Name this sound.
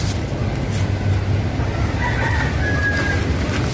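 rooster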